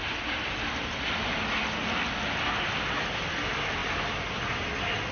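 Airbus A350-900's Rolls-Royce Trent XWB turbofan engines at takeoff thrust as the airliner climbs away, a loud, steady jet engine noise that stops abruptly near the end.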